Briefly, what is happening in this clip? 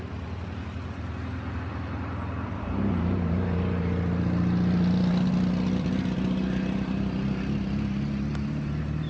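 Airbus A320 jet engines running as the airliner taxis, a steady jet whine over a low rumble.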